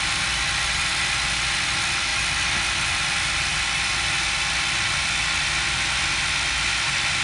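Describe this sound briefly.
Mechanized TIG welding arc hissing steadily at constant current, with no pulsing.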